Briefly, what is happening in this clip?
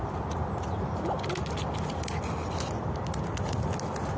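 Red squirrels scrabbling on pine bark and taking sunflower seeds from a hand: scattered sharp clicks and scratches.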